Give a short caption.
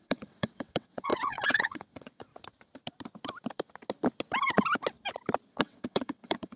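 Hand hoes chopping into dry soil and crop stubble, a quick irregular run of sharp knocks and crackles from several people digging at once.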